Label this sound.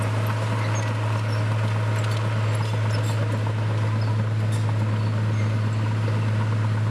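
bulldozer engine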